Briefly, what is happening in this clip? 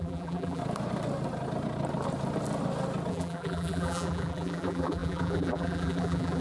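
Land Rover Discovery 4x4 engine running at low speed as it crawls over rough ground.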